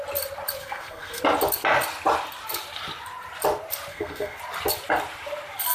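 Wooden spatula stirring a thick mixture of grated carrots and mawa in a non-stick kadhai: irregular soft scrapes and light knocks against the pan.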